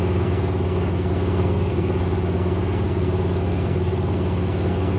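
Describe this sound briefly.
BluePrint 355 small-block Chevy V8 with a Comp Cams XE274H camshaft running at a steady, unchanging speed during its camshaft break-in. It is loud through a makeshift open exhaust not yet connected to the side pipes.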